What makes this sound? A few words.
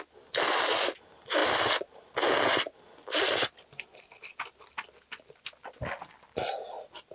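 noodle slurping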